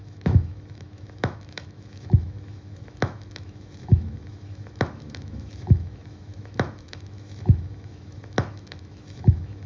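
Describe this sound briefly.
Vinyl LP playing in the silent groove between tracks: steady stylus surface noise with a low hum.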